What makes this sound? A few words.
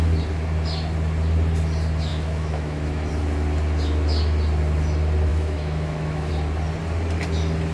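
engine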